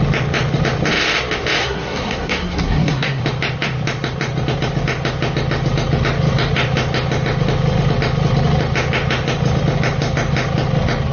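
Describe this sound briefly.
Yamaha RX King's single-cylinder two-stroke engine idling steadily with its magneto rotor spinning uncovered.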